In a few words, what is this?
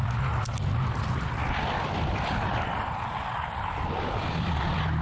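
vehicle engine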